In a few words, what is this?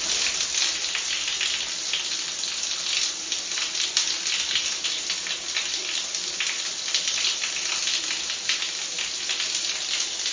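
water spray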